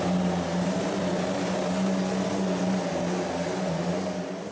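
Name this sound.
tractor engine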